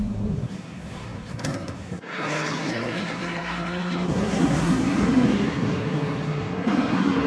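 Race car engines running on the circuit, with a steady engine note from about one and a half seconds in and a car going by with a falling pitch around the middle.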